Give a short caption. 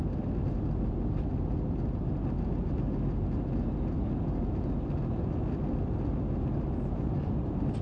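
Steady roar inside the cabin of an Airbus A220 in flight: its Pratt & Whitney PW1500G geared turbofan engines running and the rush of air over the fuselage, heard from a seat over the wing.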